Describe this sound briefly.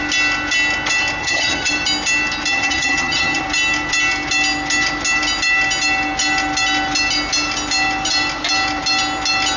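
Level-crossing warning bell ringing with rapid, evenly repeated strokes as the half-barriers lower for an approaching train.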